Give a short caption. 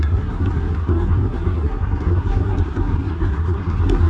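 Steady rushing rumble of a bicycle ride: wind on the microphone and tyres rolling on the path, deepest in the low end and unbroken throughout.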